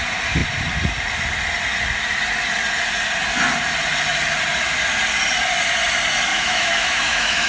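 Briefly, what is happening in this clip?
LNER A4 Pacific steam locomotive 60009 Union of South Africa approaching with its train, growing steadily louder as it nears.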